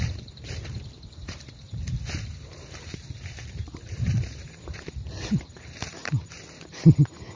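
Footsteps and the rustle of tall grass and brush against a walker pushing along an overgrown trail, in irregular crackles and swishes. A man's voice begins at the very end.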